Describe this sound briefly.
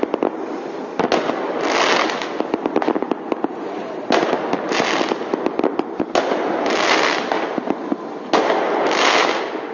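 Large aerial fireworks display.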